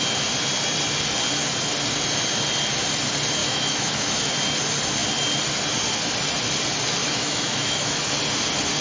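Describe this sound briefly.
Electric hair clippers running with a steady, even buzz while cutting short hair.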